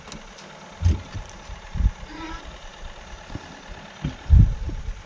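A few dull low thumps and knocks in a small fishing boat, with three stronger ones about one, two and four and a half seconds in, the last the loudest, and a few light ticks between.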